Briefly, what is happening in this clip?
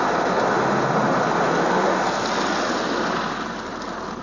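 High-pressure water spray from a touchless LaserWash gantry hitting the car's roof and windshield, heard from inside the cabin.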